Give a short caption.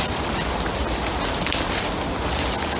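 Light rain in a forest: scattered drops ticking on leaves over a faint steady hush.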